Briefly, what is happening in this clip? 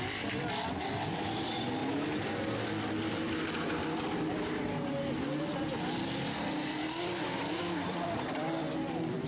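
Several unmodified stock cars racing together on a dirt track, their engines running hard in a dense mix of pitches that rise and fall as the drivers rev and lift off.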